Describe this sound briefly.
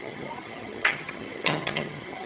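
Pool cue tip striking the cue ball with a sharp click.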